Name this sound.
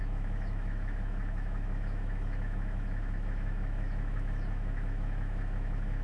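engine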